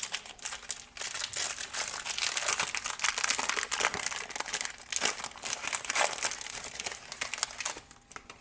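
Foil wrapper of a hockey card pack crinkling as it is handled, with the cards pulled from it; the crinkling stops about seven and a half seconds in.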